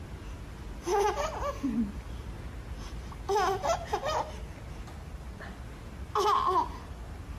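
Baby laughing in three short bouts a couple of seconds apart.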